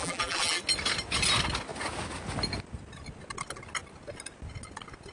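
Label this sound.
tent poles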